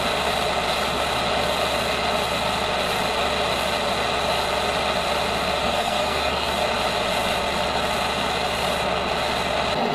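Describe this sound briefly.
Steady mechanical drone of a running machine, a hum made of several fixed tones over a noisy haze.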